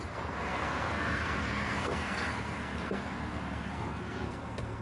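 Road traffic: a passing vehicle's noise swells and fades over a steady low hum, with a few short sharp clicks, the last near the end.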